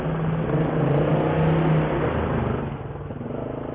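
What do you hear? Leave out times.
ATV engine running under way through a corrugated steel culvert tunnel.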